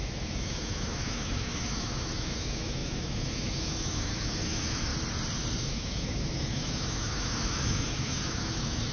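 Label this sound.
spray gun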